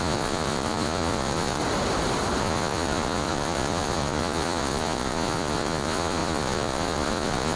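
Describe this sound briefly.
Steady wind rush on the plane's onboard camera with the high whine of the Bixler 2's brushless motor and propeller in flight.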